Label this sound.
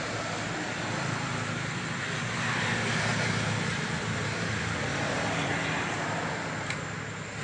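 vehicle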